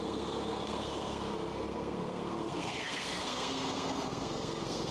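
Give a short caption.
Petrol go-kart engine heard from on board, its pitch rising and falling as the kart accelerates out of and slows into corners, with brief high tyre squeals at a few corners.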